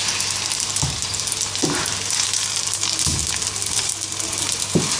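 Chicken-stuffed wheat-flour patties shallow-frying in oil in a pan, sizzling with fine crackles. A few knocks come as a wooden spatula turns them over.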